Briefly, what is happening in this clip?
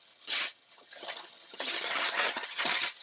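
Plastic bubble wrap crinkling and rustling as it is handled and lifted out of a shipping box, in several uneven bursts.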